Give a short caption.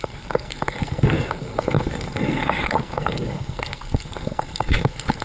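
Muffled underwater knocks and thumps at irregular intervals over a wash of water noise, picked up inside a waterproof camera housing as a speared grouper is handled on the spear shaft.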